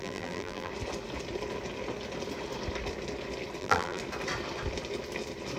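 Fish paksiw simmering in an uncovered stockpot, a steady bubbling crackle. A single sharper knock about three and a half seconds in.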